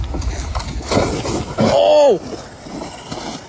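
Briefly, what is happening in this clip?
Snowboard sliding and scraping over packed snow, a steady hiss broken by two short gaps.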